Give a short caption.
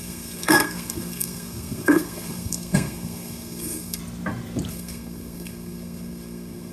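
Close-miked eating sounds.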